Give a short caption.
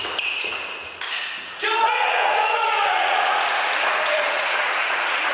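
Table tennis ball clicking off rackets and the table during rallies, under a steady din of voices.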